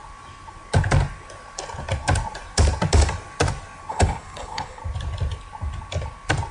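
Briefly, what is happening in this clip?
Typing on a computer keyboard: irregular keystrokes at an uneven pace, with a few louder key strikes among them, over a faint steady tone.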